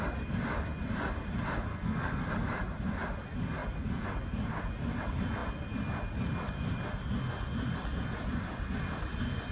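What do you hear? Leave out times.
Jet engine of a jet-powered drag racing vehicle running at full power during its smoke-and-fire show, a loud continuous noise with repeated surges and dips and stretches of rhythmic pulsing as the afterburner is pumped.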